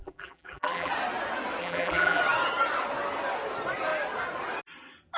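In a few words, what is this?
laughter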